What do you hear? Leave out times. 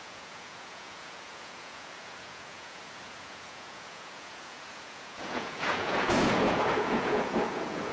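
Steady hiss of heavy rain.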